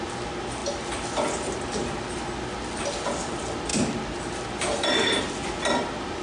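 Scattered clicks and clacks of a tabletop bag sealer's bar being pushed down and let up while plastic bags are handled at it, the sharpest click about three and a half seconds in and a longer clatter about four and a half seconds in.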